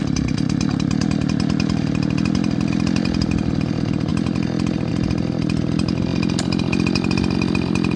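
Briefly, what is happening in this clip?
Poulan Pro two-stroke gas chainsaw being pull-started: a few short bursts from the starter cord.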